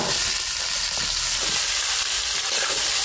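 Chopped bottle gourd and potato sizzling in hot mustard oil in a metal kadhai, with a louder burst as the pieces land at the start that settles into a steady sizzle. A metal spatula clicks against the pan a few times as it stirs.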